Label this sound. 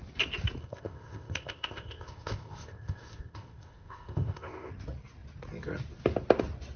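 puppy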